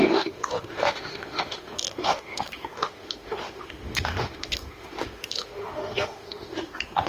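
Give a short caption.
A person biting and chewing dahi golgappa (crisp hollow puris filled with yogurt), close to a clip-on microphone. Irregular crunches and mouth clicks throughout.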